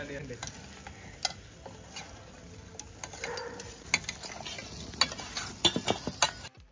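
Chicken sizzling as it cooks: a steady hiss with frequent sharp crackling pops. It cuts off abruptly near the end.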